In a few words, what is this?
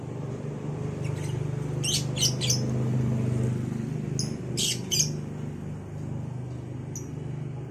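lovebird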